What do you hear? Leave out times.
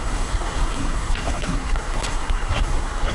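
Close-miked biting and chewing of soft matcha bread: irregular mouth clicks and smacks over a low steady hum.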